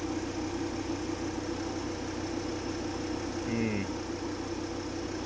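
The 2.5-litre five-cylinder TDI diesel of a 2006 VW Crafter van idling steadily.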